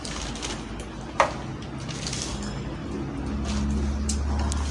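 Meal-table eating noises: small clinks and rustles of spoons and hands on plates, with one sharp click about a second in, over a low hum that grows louder in the second half.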